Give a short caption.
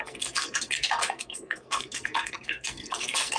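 Red silicone-coated whisk beating an egg mixture in a glass bowl.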